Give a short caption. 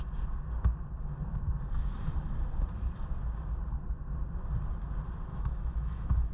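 Wind buffeting on the microphone and tyre rumble from an e-bike riding along a tarmac lane.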